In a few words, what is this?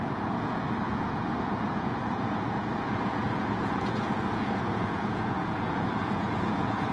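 train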